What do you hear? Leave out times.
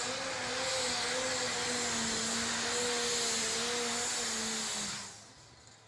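Pulling tractor's engine running at full power down the track, a loud steady drone with a pitched whine over dense exhaust noise.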